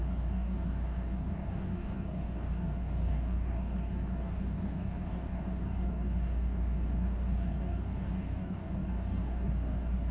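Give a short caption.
Steady low hum with a faint hiss, unchanging throughout, with no distinct events.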